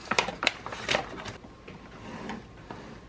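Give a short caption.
Plastic food-storage containers and lids clattering and knocking as they are handled.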